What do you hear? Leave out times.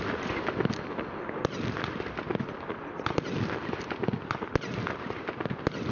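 Geisha Event Immortal Gold, a 100-shot 30 mm consumer fireworks battery, firing: rapid launches and shell bursts.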